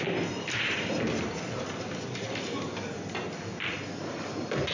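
Pool tournament hall ambience: a murmur of voices with scattered sharp clicks and knocks of billiard balls from other tables, echoing in the large room.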